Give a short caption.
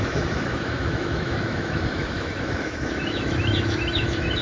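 A bird chirping in two quick runs of short, rising notes, over a steady low outdoor rumble and a faint steady hum.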